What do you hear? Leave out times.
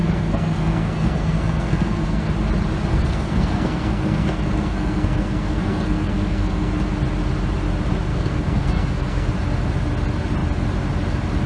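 Interior noise of a Scania OmniCity bus under way: a steady engine drone over low road and tyre rumble, the engine's note shifting in pitch now and then.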